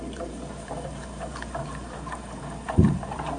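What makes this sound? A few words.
whisk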